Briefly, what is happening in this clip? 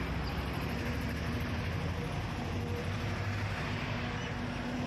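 A vehicle engine idling steadily, with a low, even hum.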